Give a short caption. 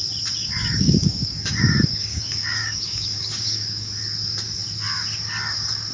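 Crows cawing now and then over a steady high-pitched insect drone.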